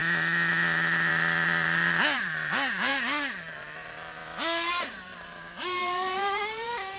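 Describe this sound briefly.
Traxxas Revo 3.3 nitro RC truck's small two-stroke glow engine, started and idling at a steady high pitch.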